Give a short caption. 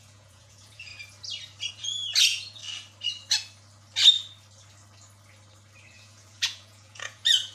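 Javan myna calling in a chattering string of harsh squawks and short whistled notes.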